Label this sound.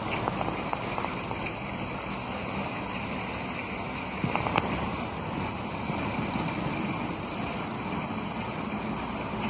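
ambience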